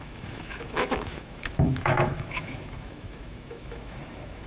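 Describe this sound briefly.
Handling noise from a Hatsan Hydra PCP air rifle.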